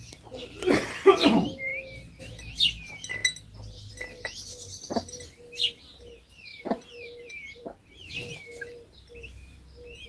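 Peafowl chicks peeping with many short, high chirps while they peck food from a ceramic plate, with sharp clicks among the calls. A louder, noisier burst comes about a second in.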